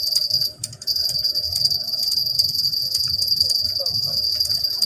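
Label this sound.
insect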